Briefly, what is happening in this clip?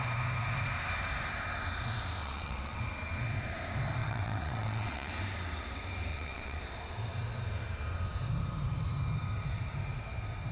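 Fighter jet engines running: a steady jet roar with a high whine, its tone sweeping slowly as the aircraft move.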